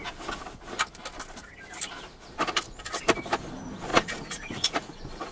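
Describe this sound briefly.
Sped-up hand-tool work on the water pump bolts: a fast, irregular run of faint, light metallic clicks and clinks as the bolts are torqued.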